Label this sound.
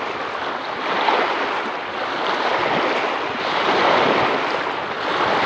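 waves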